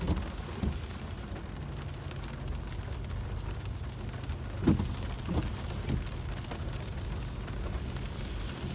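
Rain drumming on a car's roof and windshield, heard from inside the car, over a low steady hum, with a few short soft knocks, the loudest about halfway through.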